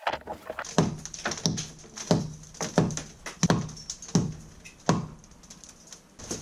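Hand hammer striking a steel chisel into cut pebbledash render, about seven sharp ringing knocks at a steady beat, a brief pause, then more knocks near the end. The concrete cutter's blade winds down at the very start.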